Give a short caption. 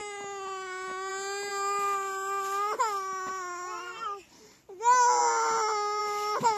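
Infant crying in long drawn-out wails.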